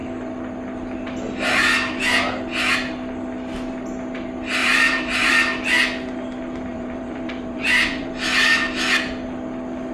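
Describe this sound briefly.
Macaw squawks played by the augmented-reality app through a phone speaker.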